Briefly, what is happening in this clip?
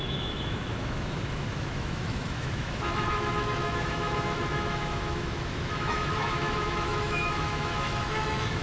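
Steady engine and road noise of a vehicle driving through city traffic.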